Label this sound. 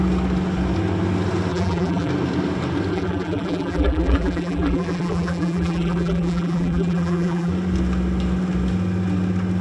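tractor engine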